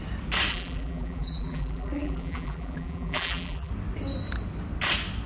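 Camera shutter firing three times during a studio photo shoot, each shot a sharp click. About a second after each of the first two, a short high beep sounds: the studio flash signalling that it has recharged.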